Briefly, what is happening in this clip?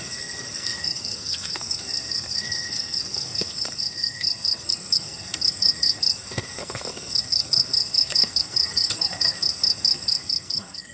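Night insect chorus: crickets chirping in a fast, even pulsing trill over a steady high-pitched insect drone, with a fainter repeating chirp lower down.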